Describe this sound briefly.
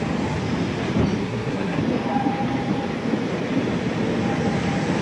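A train running along the track, heard from the roof of one of its carriages: a loud, steady rolling noise of wheels and wagons.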